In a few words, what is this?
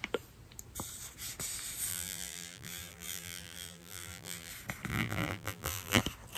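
fingernail tapping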